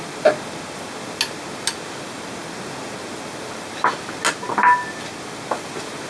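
A knife clinking against a small glass bowl as food is pushed out of it, then the glass bowl and a metal knife set down on the counter: a few sharp clinks and knocks, the loudest cluster from about four seconds in, one with a short glassy ring.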